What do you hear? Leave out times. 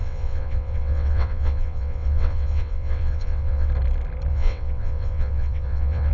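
Steady low wind rumble on a handlebar-mounted action camera's microphone while a bicycle rolls over paved streets, with occasional sharp knocks and rattles as the bike jolts over bumps in the paving.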